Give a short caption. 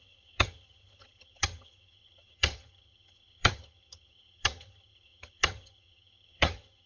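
Insects chirring steadily at a high pitch.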